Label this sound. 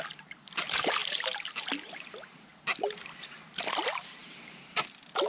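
fish splashing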